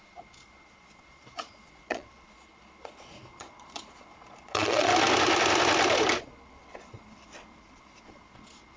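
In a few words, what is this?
sewing machine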